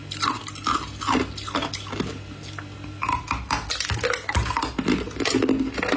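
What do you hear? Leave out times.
Close-up ice eating: a person biting and chewing thin pieces of ice. It makes many sharp, irregular cracks and crunches throughout.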